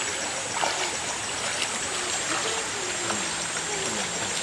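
Shallow stream running and trickling over a rocky bed, stirred by people wading through it.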